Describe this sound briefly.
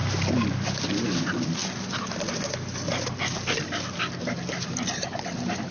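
Rottweiler gnawing and mouthing a whole apple.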